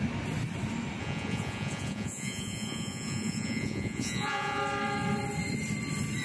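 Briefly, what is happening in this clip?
Passenger coaches rolling past close by with a steady rumble and wheel clatter.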